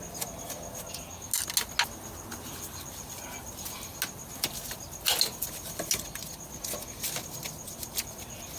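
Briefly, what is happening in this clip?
Hand tools clicking and knocking against metal hose clamps and fittings in a car engine bay, a few sharp clicks spread out.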